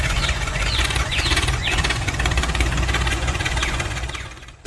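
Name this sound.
tractor engine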